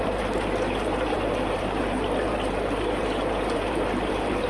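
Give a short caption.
Aquarium water trickling steadily, the sound of the tank's filtration running, with a low steady hum underneath.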